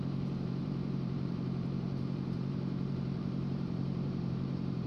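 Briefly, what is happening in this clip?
Diesel engine running steadily at idle, a constant low hum that does not change speed.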